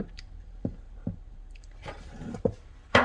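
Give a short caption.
Kitchen handling sounds: a few scattered sharp knocks and thuds of a metal mixing bowl and pizza tray moved on a wooden counter while soft dough is pulled out by hand.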